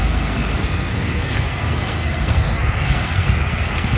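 Steady low rumble of an idling vehicle engine, with light wind noise on the microphone.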